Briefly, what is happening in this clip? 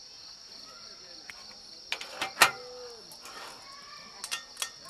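Crickets trilling steadily.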